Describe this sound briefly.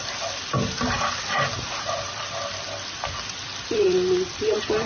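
Chopped onion sizzling steadily in hot butter and oil in a frying pan, with the irregular scrapes and taps of a spatula stirring it against the pan.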